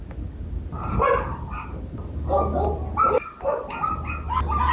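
A dog barking, several short barks and yips from about a second in.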